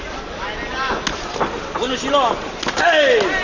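Scattered shouts and calls from spectators and corners around a kickboxing ring, growing louder and denser near the end, with one sharp knock about a second in.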